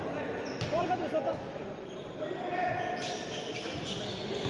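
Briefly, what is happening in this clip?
Basketballs bouncing on an indoor court, echoing in a large hall, over steady chatter of players and spectators.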